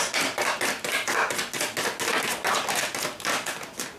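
A tarot deck being shuffled by hand: a quick, uneven run of sharp card slaps and flicks.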